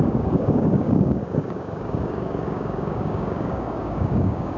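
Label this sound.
rushing water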